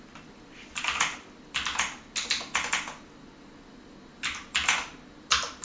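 Typing on a computer keyboard: short runs of quick keystrokes with brief pauses between them, and a longer pause of about a second near the middle.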